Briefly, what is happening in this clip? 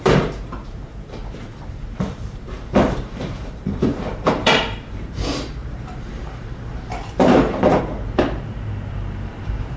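Office desk things being handled in a hurry: about ten irregular knocks and clatters of objects picked up and set down.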